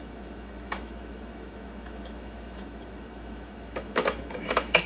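Sheet-metal parts of a slot machine coin hopper being handled and pulled apart: one sharp click about a second in, then a quick cluster of metallic clicks and clanks near the end. A faint steady hum runs underneath.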